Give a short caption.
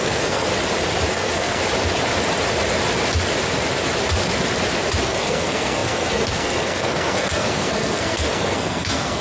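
Steady rush of a rocky forest stream.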